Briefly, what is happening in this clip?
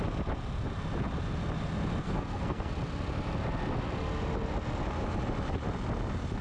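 Steady noise of a vehicle on the move, engine, road and wind blended together, running on without a break.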